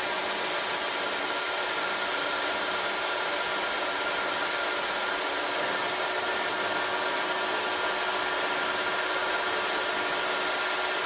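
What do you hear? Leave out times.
CNC lathe turning a brass part dry, without coolant: a steady run of spindle and cutting noise with several steady tones.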